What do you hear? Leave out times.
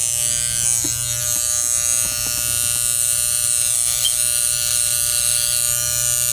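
Electric hair clippers running with a steady buzz while cutting hair along the temple and hairline.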